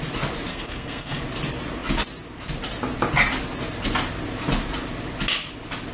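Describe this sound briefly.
Close-mic eating sounds: irregular chewing, mouth smacks and small crunching clicks of burger and toast.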